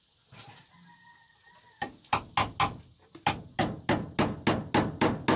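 Hammer driving a nail into wood: a run of sharp, even strikes, about three a second, starting about two seconds in, with a short pause after the first four.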